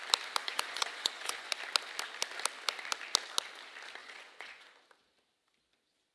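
Audience applause, with single sharp claps standing out above the crowd at about four a second; it dies away about four and a half seconds in.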